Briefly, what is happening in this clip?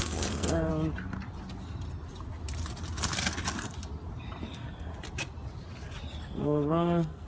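Strawberry leaves rustling as a hand parts the foliage.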